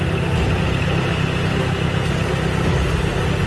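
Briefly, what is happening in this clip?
Heavy MAN expedition truck's diesel engine running steadily at low speed as the truck crawls over a steel bridge.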